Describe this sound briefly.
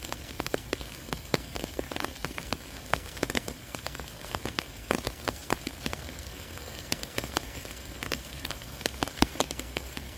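Heavy rain falling: a steady hiss of rain on wet surfaces, with many sharp ticks of single drops landing close by.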